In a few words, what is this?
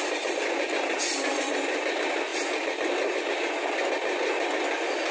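passenger train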